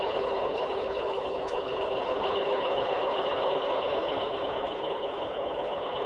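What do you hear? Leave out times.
Model New York Central diesel locomotive running along the track, giving a steady, thin engine sound with no deep rumble from its small onboard speaker, along with the hum of its motor.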